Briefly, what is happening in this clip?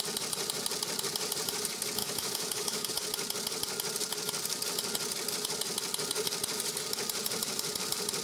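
Teletype Model 28 KSR printing incoming radioteletype copy with its cover open: a rapid, even clatter of the type box and hammer striking, over a steady hum. The signal is locked in and the machine is printing clean copy.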